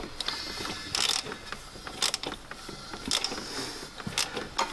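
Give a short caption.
Irregular metallic clicks and knocks from a BMW N42 engine's exposed timing chain and camshaft sprockets as the engine is turned over by hand.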